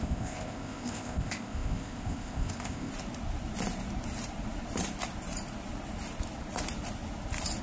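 A hand mixing semolina and flours with curd in a stainless steel bowl: dry rustling and scraping, with scattered sharp clicks.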